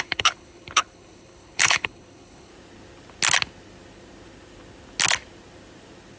Sound effects > Other mechanisms, engines, machines
Fujifilm x-t3 shutter sounds. I made the recording myself on an iPhone 12